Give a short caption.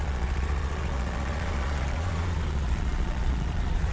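Tractor engine running steadily while the tractor drives along a gravel field track, heard from the driver's seat.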